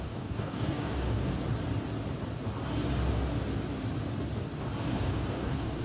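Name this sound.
rowing machine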